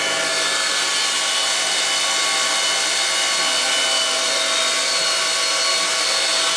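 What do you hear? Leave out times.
Bridgeport VMC 600 machining centre's spindle running free, a loud steady whine of several tones.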